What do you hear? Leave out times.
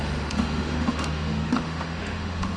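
A car going by.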